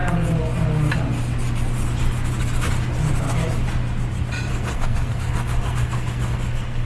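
Graphite pencil shading on sketchbook paper: faint, scratchy back-and-forth strokes over a steady low hum.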